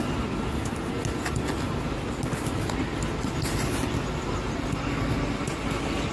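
Footballs being kicked: about a dozen short, sharp thuds at irregular intervals over a steady low outdoor rumble.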